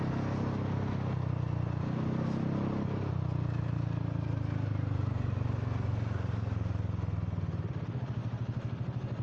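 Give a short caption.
Honda Forza 300 scooter's single-cylinder engine running through an aftermarket exhaust at low speed.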